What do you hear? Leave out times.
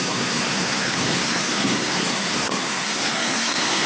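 Steady rain hissing as it lands on soil and plants, with scattered sharp splats of single drops. The water is coming off the edge of a house roof that has no gutter.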